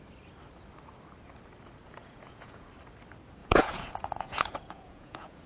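A hand knocking against and rubbing over the camera microphone about three and a half seconds in: a loud bump, then a quick run of scraping clicks, and a single sharp click about two seconds later, over faint outdoor background.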